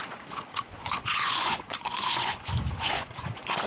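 Crunchy food chewed close to the microphone, with irregular crunches and clicks.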